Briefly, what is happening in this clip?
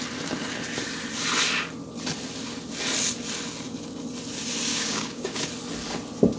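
Wet, soapy sponges being squeezed in pine-cleaner suds.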